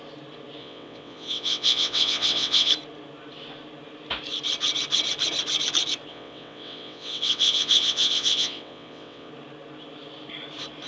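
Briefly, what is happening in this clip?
Steel knife blade clamped in a vise being worked with a thin hand file.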